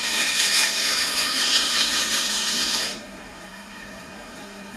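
Bandsaw cutting through a juniper spatula blank, a loud, even hiss that stops abruptly about three seconds in as the cut finishes. The saw then runs on alone with a steady low hum.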